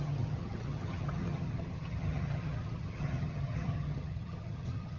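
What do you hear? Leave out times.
Heavy diesel earthmoving machinery running under load, its engine speed rising and falling.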